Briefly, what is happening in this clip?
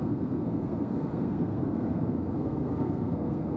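Steady cabin noise of an Airbus A320neo in flight, heard from a window seat over the wing: an even rush of airflow and engine sound from its Pratt & Whitney PW1100G geared turbofans, with a faint steady hum running through it.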